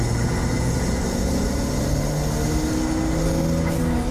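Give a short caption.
Turbocharged Mazda MX-5 four-cylinder engine at track pace, heard from inside the open cockpit.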